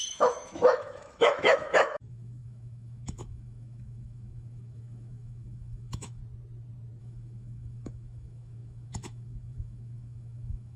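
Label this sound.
dog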